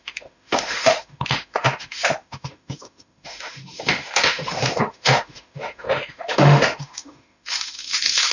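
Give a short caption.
Cardboard hockey card hobby box torn open and its foil card packs pulled out, handled and stacked: a run of short tearing, rustling and crinkling noises.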